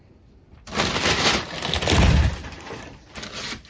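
Packing material rustling and crinkling as items are dug out of a cardboard box, starting about half a second in, with a dull knock about two seconds in.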